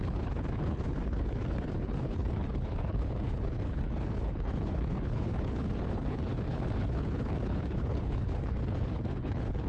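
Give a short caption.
Heavy, steady wind buffeting on the microphone of an open-cockpit Caterham 7 Supersport at track speed, with the car's engine and tyre noise running beneath it.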